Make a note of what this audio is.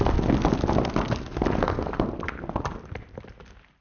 Bricks/Stones/Rocks/Gravel Falling
Rocks, bricks, stones falling, rolling.
Simple mix with minimal cleanup of:
rocks__adamgryu__336023
rockfall2a__alancat__389303
falling-rock__spookymodem__202098
Variations:
break, breaking, brick, bricks, crush, crushing, dirt, dirty, drop, dropping, fall, falling, gravel, noise, noisy, rock, rocks, scatter, scattering, stone, stones